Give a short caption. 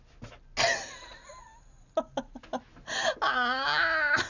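A woman's non-speech vocal reactions to handling live, prickly shrimp.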